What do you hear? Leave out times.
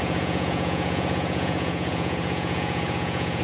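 Band sawmill running steadily, its blade cutting lengthwise through a large hardwood beam, giving an even machine drone with several steady tones.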